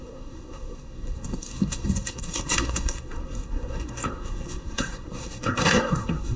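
Scattered metallic clicks and knocks from fitting the top mount and dust boot onto a MacPherson strut whose coil spring is held in spring compressors. A louder clank near the end rings briefly.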